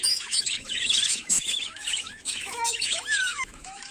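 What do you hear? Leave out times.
A flock of budgerigars chattering and warbling: many overlapping rapid chirps and squeaks with no break, and now and then a lower sliding call.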